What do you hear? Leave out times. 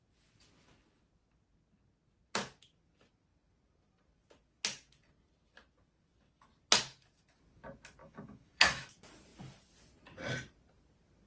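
Side cutters snipping through plastic cable ties, each cut a sharp single snap.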